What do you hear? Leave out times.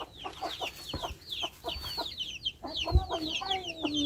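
Chickens clucking, with many short, high, falling chirps in quick succession.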